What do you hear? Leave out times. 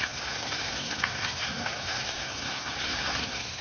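Bone-in beef short ribs (kalbi) deep-frying in hot oil in a copper pot: a steady, dense sizzle with fine crackling.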